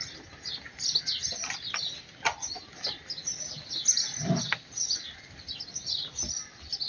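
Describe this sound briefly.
Many small birds chirping continuously in quick short notes.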